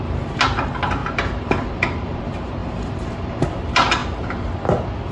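Sparse, light metallic clicks and taps of a flare-nut wrench working a brake line fitting behind a drum brake, the two sharpest about four and five seconds in.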